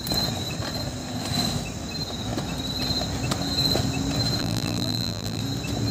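Insects trilling outdoors in a faint, steady, high-pitched drone.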